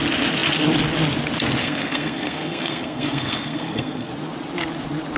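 Many wild honeybees buzzing around their nest: a steady, wavering drone of wings, with a few faint clicks about a second in and near the end.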